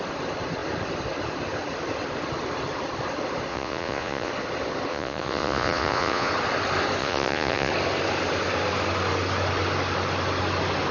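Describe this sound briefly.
Steady running noise of a train beside the platform.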